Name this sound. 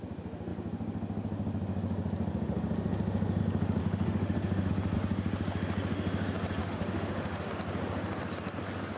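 miniature locomotive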